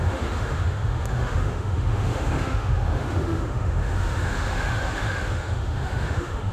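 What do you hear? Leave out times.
A railway train passing on the track: steady noise of wheels running on the rails.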